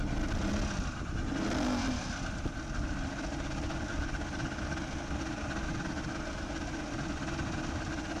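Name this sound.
outboard motor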